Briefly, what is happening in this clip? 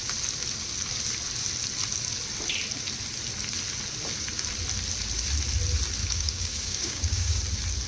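Bitter gourd and thinly sliced onions sizzling in hot oil in a pan: a steady frying hiss with a few faint clicks.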